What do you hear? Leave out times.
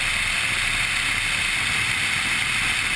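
Turbocharged Honda Civic at speed on a drag pass, heard through a camera mounted on the outside of the car: a loud, steady rush of wind over the engine.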